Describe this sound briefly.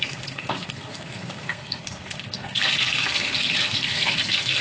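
Hot oil sizzling and crackling as besan-battered, mince-stuffed chili pakoras deep-fry in a kadai.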